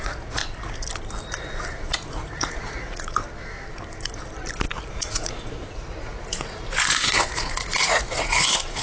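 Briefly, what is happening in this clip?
Close-up mouth sounds of a person eating by hand: biting and chewing crisp fried pakoras.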